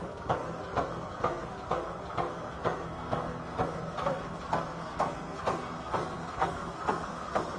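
Pneumatic poultry-cage mesh welding machine running at speed. Its electrodes clamp and weld a cross wire with a regular clack about twice a second, roughly 128 strokes a minute, over a steady hum.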